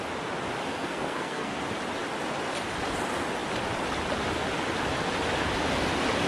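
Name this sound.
river rapids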